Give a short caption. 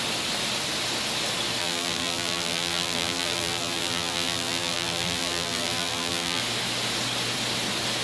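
Steady rushing water noise from the aquarium system's circulating water, with a low steady hum underneath.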